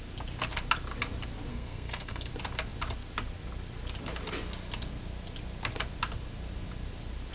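Keystrokes on a computer keyboard: scattered, irregular single clicks over a low steady hum.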